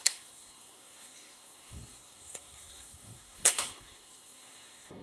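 Gamo Expo-26 break-barrel air rifle: a sharp click shortly after the start as it is readied, then a single shot about three and a half seconds in, the loudest sound, a sharp crack.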